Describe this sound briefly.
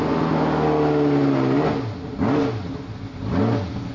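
Ferrari F40 racing car's twin-turbo V8 revving.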